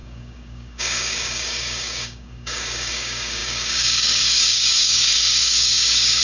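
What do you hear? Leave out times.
Airbrush spraying paint through a stencil.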